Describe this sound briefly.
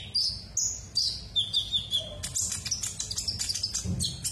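Caged male purple-throated sunbird (kolibri ninja) singing nonstop: a fast, high-pitched stream of twittering notes and short trills.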